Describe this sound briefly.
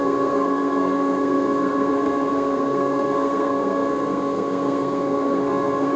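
Steady machinery hum of a ship heard from the deck.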